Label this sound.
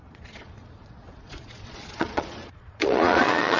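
leaf blower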